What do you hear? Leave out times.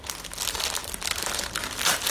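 Clear plastic packaging bag crinkling as it is opened and handled.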